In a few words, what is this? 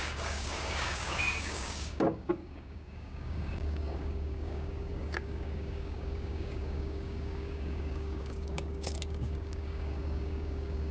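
machine hum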